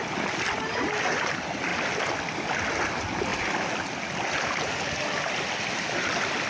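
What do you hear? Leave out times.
Steady rushing of flowing floodwater.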